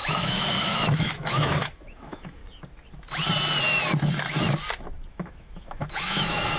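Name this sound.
cordless drill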